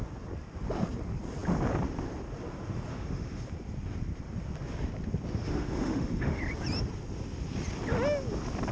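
Wind buffeting the microphone of a camera carried by a skier moving downhill: a steady low rumble that gusts louder now and then.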